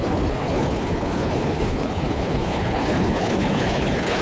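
Ocean surf breaking and washing over shoreline rocks, with wind buffeting the microphone. A wave splashes up against the rock about four seconds in.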